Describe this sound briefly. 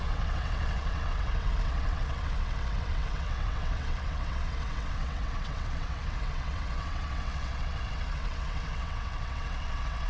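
Tractor diesel engine working steadily under load as it pulls a mounted plough through turf.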